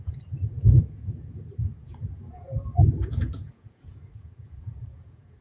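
Scattered clicks and low thuds of a computer keyboard and mouse being worked, loudest about a second in and again about three seconds in.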